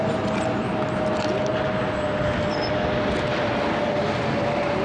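Electric multiple-unit train (a Southeastern Networker) approaching slowly, a steady whine from its motors slowly dropping in pitch over a background rumble. Birds chirp over it.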